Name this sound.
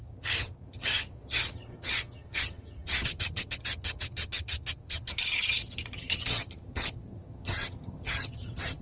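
spray can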